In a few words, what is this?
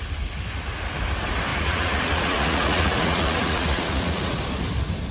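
ambient noise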